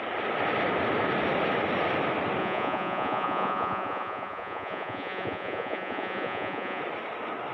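Sea surf washing and foaming over shoreline rocks in choppy water, swelling about half a second in and easing off around the middle. A thin steady high tone runs underneath.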